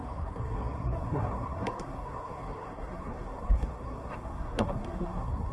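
Small gas canister camp stove burner hissing steadily under a pot of boiling water, with a few light clicks and a dull thump a little under four seconds in.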